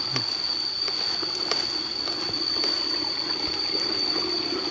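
Water trickling in a rice-paddy irrigation ditch, under a steady high-pitched insect drone, with a few faint ticks.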